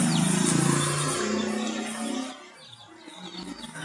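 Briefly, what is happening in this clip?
Chicks peeping in many short high chirps over a hen's soft, repeated low clucking.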